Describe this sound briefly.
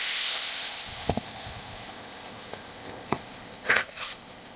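Wild hog bacon sizzling in hot grease in a skillet over campfire coals.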